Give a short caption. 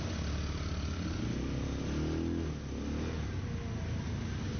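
ATV engine running as the quad is ridden. The engine pitch rises and falls several times as the throttle is opened and eased off.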